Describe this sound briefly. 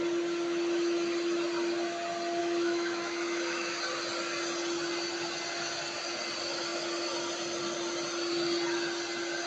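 Portable carpet extractor's vacuum motor running steadily, with a strong constant hum under a loud rushing suction noise. The sound wavers slightly as the floor wand is worked back and forth over the carpet.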